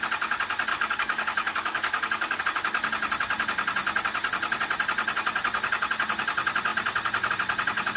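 5.9 12-valve Cummins turbo diesel being cranked over by its starter, with an even beat of about ten pulses a second that does not catch and fire. This is the first start attempt after the stuck fuel rack in the P7100 injection pump was freed.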